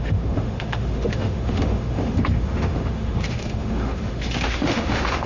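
A bunch of keys clicking in a front-door lock and jangling as they are handled and pulled out, with a denser run of jangling in the second half.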